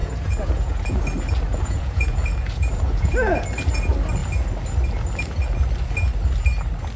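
Bells on walking cattle and water buffaloes clinking irregularly as the herd moves, a few rings a second, over a low rumble. A single short animal call rises and falls about three seconds in.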